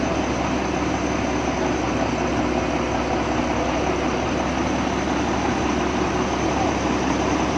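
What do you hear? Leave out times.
Doosan wheel loader's diesel engine idling steadily, with no change in engine speed.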